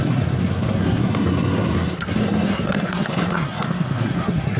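ATV (quad bike) engine running steadily at low revs as it crawls over a rocky trail, dipping briefly about two seconds in, with a few sharp knocks in the second half.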